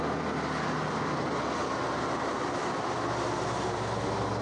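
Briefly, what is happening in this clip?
Low-flying four-engine turboprop transport plane, C-130 Hercules type, passing overhead with a loud, steady propeller drone.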